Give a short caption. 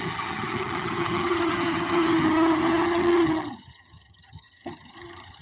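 Fiat 640 tractor's diesel engine revving hard under load as its front blade pushes soil, puffing black smoke.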